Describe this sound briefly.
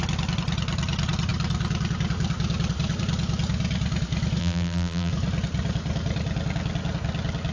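A 2004 Harley-Davidson Fat Boy's fuel-injected Twin Cam 88B V-twin running at a steady idle through its chrome dual exhaust, a continuous low, pulsing beat.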